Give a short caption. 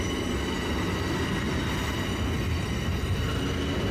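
Bilevel passenger train rolling slowly along the station tracks, its wheels squealing on the rails.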